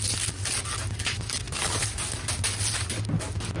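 Plastic packaging bag crinkling and rustling as a heavy metal part is worked out of it, with many irregular small crackles.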